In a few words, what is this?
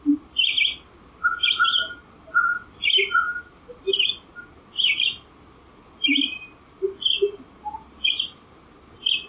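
animal call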